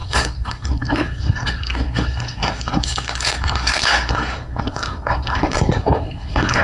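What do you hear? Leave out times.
Cooked lobster tail shell crackling and clicking as fingers pry and pull the meat out of it.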